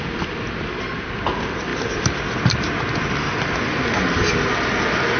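A Mitsubishi Minicab kei van's engine approaching up a slope, growing steadily louder, with a shifting pitch in the second half. Two sharp clicks stand out about one and a half and two and a half seconds in.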